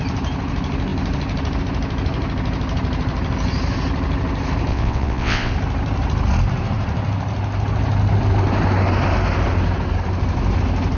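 A loaded heavy truck's diesel engine running as the truck drives slowly past. About halfway through come two short, sharp hisses of air from its air brakes, and the engine grows louder a couple of seconds later.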